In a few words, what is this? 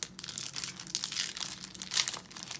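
foil wrapper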